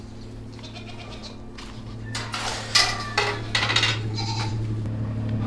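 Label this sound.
goat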